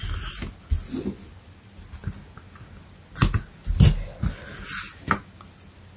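Paper-backed double-sided tape being pulled off its roll and pressed onto cardstock, with cardstock being handled. A few sharp taps and clicks come through, the loudest about four seconds in.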